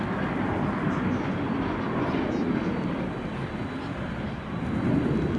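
Twin jet engines of a Japan Airlines Boeing 767-300 taxiing: a steady rumble and hiss that dips slightly and then swells again near the end.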